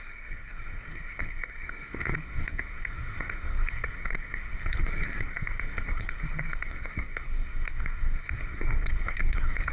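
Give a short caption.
Mountain bike descending a rough dirt and gravel trail.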